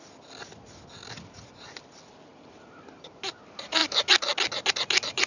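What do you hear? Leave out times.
Leatherman Wave multi-tool scraping a hardwood stick into fine tinder shavings: a quick run of short rasping strokes.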